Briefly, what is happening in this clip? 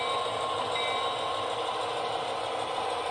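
Sound-equipped HO-scale model diesel locomotive running with its train: a steady diesel engine sound from the locomotive's speaker.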